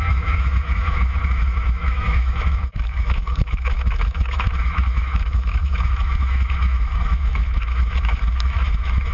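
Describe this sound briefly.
Mountain bike rolling fast along a dirt trail: a steady, loud low rumble of wind on the microphone, with the tyres running over the dirt and small rattles from the bike over the bumps.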